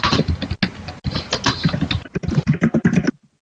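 Computer keyboard typing: rapid, irregular key clicks, with a brief pause near the end.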